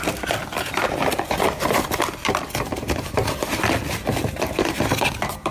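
Rustling and crinkling of unboxing packaging, a dense run of irregular small crackles and taps, as a USB charging cable is taken out of the GoPro HERO8 box.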